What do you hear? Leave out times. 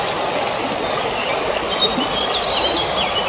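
Outdoor field ambience: a steady rushing background with scattered short high chirps.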